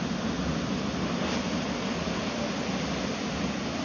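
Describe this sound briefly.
Large waterfall, about 60 m high, in heavy flow: a loud, steady rush of falling water crashing into its plunge pool.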